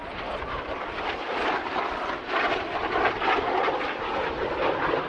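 Aermacchi MB-339 jet trainers flying past, their Rolls-Royce Viper turbojets making a jet roar that builds to a peak about halfway through and then fades.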